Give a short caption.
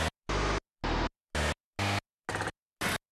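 Car-engine recordings, pitched and mapped across the keys as a sample set, played back one key at a time from an on-screen software keyboard.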